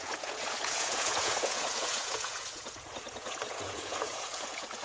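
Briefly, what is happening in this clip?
Dogs splashing and wading through shallow pond water, water sloshing and dripping.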